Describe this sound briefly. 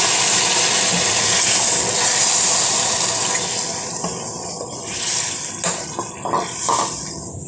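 Water poured into a steel kadai of fried potatoes and masala.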